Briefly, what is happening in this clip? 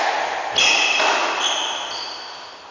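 A squash ball being struck and hitting the court walls.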